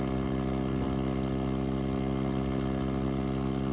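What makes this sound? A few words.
moped engine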